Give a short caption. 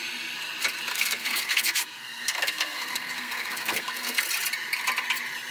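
Handheld gas blowtorch hissing steadily as it burns off car underseal, with a scraper rasping and clicking against the metal underside.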